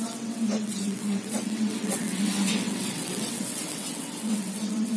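Pen drawing on paper: a run of short strokes and light taps at irregular intervals as lines are drawn, over a steady low hum.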